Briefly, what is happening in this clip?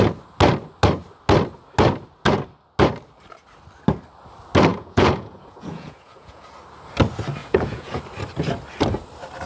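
Pine hive-box boards with finger joints being bounced against a folding tabletop to knock the joints together.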